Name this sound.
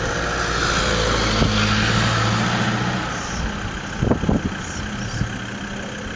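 vehicle engine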